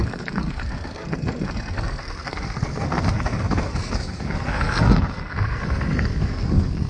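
Mountain bike ridden over a rough trail: wind buffeting the microphone and tyres rolling over uneven ground, with frequent short rattles and knocks from the bike over bumps.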